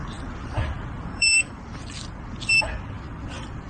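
Metal detector giving two short, high, steady-pitched beeps about a second and a quarter apart, signalling a metal target in the ground, over faint scratchy rustling.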